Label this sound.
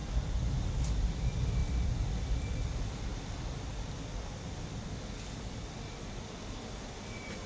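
metro train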